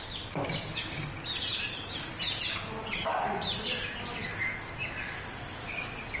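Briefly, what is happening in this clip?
Young chickens peeping in short, high chirps again and again while they and a hen peck rice off a concrete floor.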